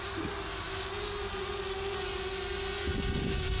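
DJI Spark drone hovering and flying with a steady single-pitched propeller hum, with a low rumble near the end.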